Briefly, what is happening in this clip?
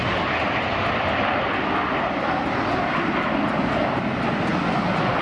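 Embraer Legacy 500 business jet's twin turbofan engines at takeoff power through the takeoff roll and climb-out, a steady jet roar with a thin high whine.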